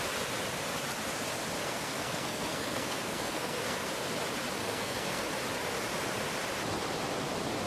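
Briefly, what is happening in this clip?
Waterfall rushing: a loud, steady noise of falling water, unbroken throughout.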